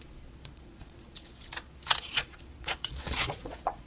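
Sticker paper and metal tweezers handled on a desk: a scatter of light irregular clicks and taps, with a short paper rustle a little after three seconds in.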